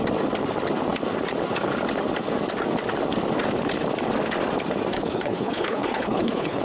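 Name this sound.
packaging machine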